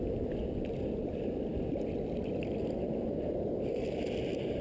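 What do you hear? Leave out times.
Small outboard motor on a fishing boat running steadily at trolling speed, heard muffled as a low rumble.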